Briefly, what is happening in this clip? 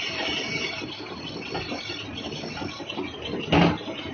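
Hand file rasping against a bevel pinion blank spinning in a lathe chuck, over the steady running of the lathe.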